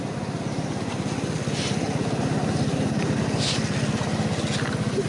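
An engine running steadily, growing a little louder about two seconds in, with a couple of short rustles over it.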